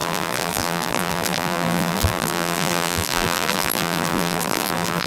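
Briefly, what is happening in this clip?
Campfire crackling: irregular sharp pops and snaps over a low steady hiss.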